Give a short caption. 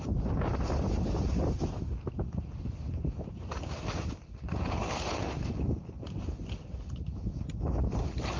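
Wind rushing over a phone's microphone during a slow ski run through soft snow, mixed with the swish of skis in the snow.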